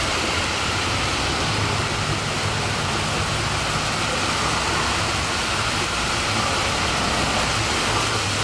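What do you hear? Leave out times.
Heavy rain falling steadily on a flooded street, with cars driving through the water.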